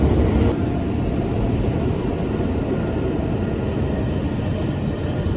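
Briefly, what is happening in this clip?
E7 series Shinkansen pulling into a station platform.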